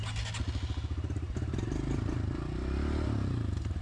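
Dirt bike engine running at low revs, its pitch rising and falling a little, with a brief clatter about half a second in.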